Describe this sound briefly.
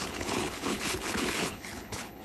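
Plastic packaging crinkling and rustling, with irregular handling scrapes, as hands work a denim bag out of its wrapping and open its zipped compartment.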